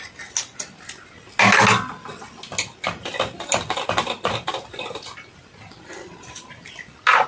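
Quick, light clicks and taps of a thread spool and small parts being handled on a sewing machine while it is threaded. A short louder sound comes about one and a half seconds in and again near the end.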